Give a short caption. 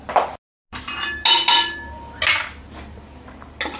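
Lids being put on and screwed onto glass jars of dried tomatoes in oil: a few sharp clinks.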